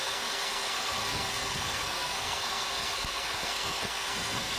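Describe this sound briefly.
Boeing 737-800 flight-deck background noise in flight: a steady rush of airflow and air-conditioning air with a faint steady hum.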